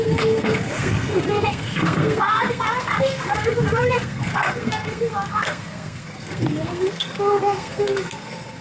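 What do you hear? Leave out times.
Children's voices talking and calling out while riding bicycles, with scattered short clicks and rattles from the bikes.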